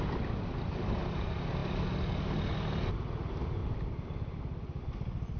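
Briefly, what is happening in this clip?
Motorbike riding on a gravel road: engine running, tyre rumble and wind buffeting the microphone, loud and steady.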